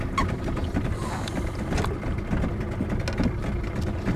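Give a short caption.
Water lapping against the hull of a small wooden outrigger fishing boat, with scattered small clicks and knocks as a fishing rod and landing net are handled.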